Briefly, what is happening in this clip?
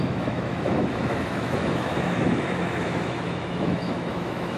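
Passenger train departing.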